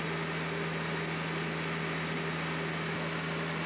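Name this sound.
wood chipper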